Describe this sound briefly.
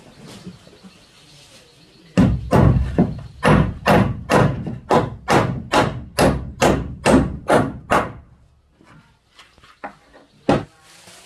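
Hammer nailing down the wooden planks of a bed platform.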